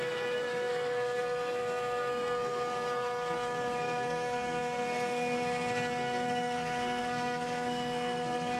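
Claas Jaguar 950 forage harvester chopping maize at full working speed: a steady machine whine with engine drone beneath, holding one pitch throughout.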